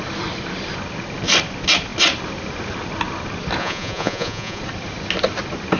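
Three short scraping rubs in quick succession about one and a half seconds in, then a few light clicks and ticks, as a small model building is pressed and shifted about by hand on a model railway baseboard.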